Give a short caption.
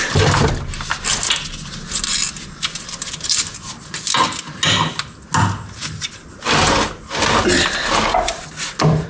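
Irregular knocks, thunks and scraping as a new truck battery and the cover that goes over it are worked into place by hand in a skid steer's engine bay.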